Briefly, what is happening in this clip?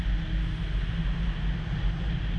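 Motorcycle cruising at a steady road speed, recorded from a camera mounted on the bike: a constant engine drone mixed with heavy wind rush on the microphone, with no change in pace.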